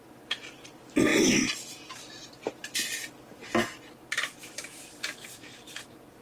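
Light clicks and knocks of a wooden futon drawer panel and its small hardware being handled, with one sharper knock about three and a half seconds in. About half a second in there is a short throat-clearing vocal noise.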